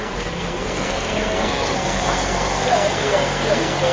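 Street ambience after rain: car tyres hissing on the wet road, growing slightly louder as a car approaches, with faint chatter of people walking by.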